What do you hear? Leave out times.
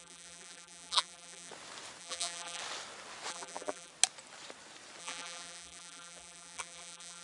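Hands working at a snowy wooden trap set to free a caught marten: faint rustling of cloth and snow with scattered sharp clicks and knocks.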